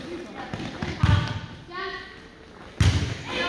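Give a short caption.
Volleyball impacts in a large gym.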